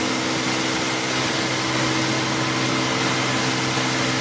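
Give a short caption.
LeisuWash touchless automatic car wash spraying a car through its swinging high-pressure arm: a steady loud hiss of water spray over a constant pump whine.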